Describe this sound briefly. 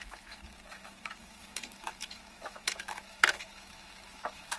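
Thick sweet-sour mango pickle bubbling in a frying pan.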